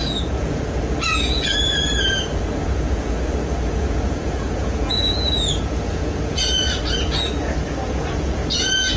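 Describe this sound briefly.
Gulls calling.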